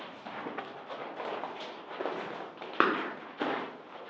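Footsteps crunching irregularly on the rough, gravelly floor of a rock tunnel, with one louder thump about three seconds in.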